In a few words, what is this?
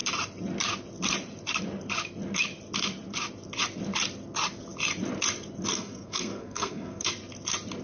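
kitchen utensil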